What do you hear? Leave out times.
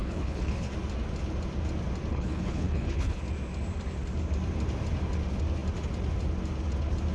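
Steady low drone of a coach bus cruising on a highway, its engine and tyre noise heard from inside the cabin.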